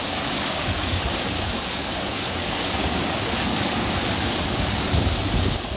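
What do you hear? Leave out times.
Rushing, hissing white water of a sailing catamaran's wake churning behind the stern in rough, windblown seas, with a low rumble.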